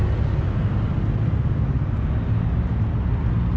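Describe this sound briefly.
Road traffic.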